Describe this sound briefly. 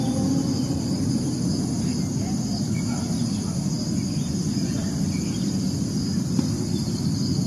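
Outdoor ambience: a steady, high-pitched chorus of singing insects, one part pulsing evenly, over a low steady rumble.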